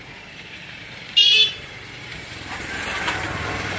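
Street traffic: a short vehicle horn toot a little under one and a half seconds in, then a passing vehicle that grows louder toward the end.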